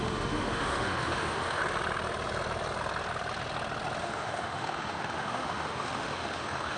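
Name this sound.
diesel locomotive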